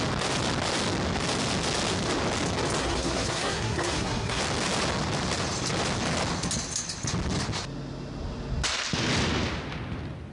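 Explosive demolition charges going off in a rapid crackling series, merging with the noise of a concrete high-rise tower collapsing. Near the end a second sharp blast and a short burst of charges follow, then fade.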